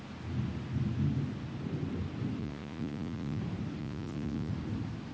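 Thunder rumbling in a storm: a deep roll that swells about half a second in, rolls on unevenly, and surges again near the end.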